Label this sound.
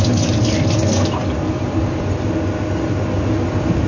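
water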